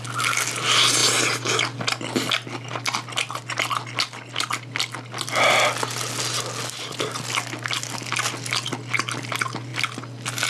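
Close-miked eating of crunchy sauced fried chicken: crisp bites and wet chewing with many small irregular crunches, mixed with the crinkling of disposable plastic food gloves as the pieces are torn and handled.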